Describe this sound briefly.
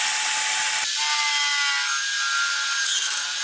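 Electric drill in a drill stand running and boring a hole through the 8 mm acrylic base of a jig with a twist bit.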